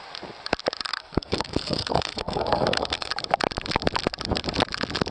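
Heavy rain and wind through the open window of a moving off-road vehicle: a constant rush with raindrops striking in dense, irregular clicks, busier from about one and a half seconds in.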